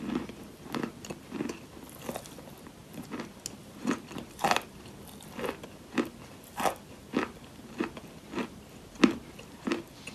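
Wet chalk being bitten and chewed with the mouth closed, heard close up. Short, sharp crunches come irregularly, about one and a half a second, with faint chewing between them.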